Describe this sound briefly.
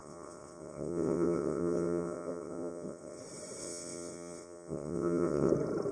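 Scuba diver breathing through a regulator underwater.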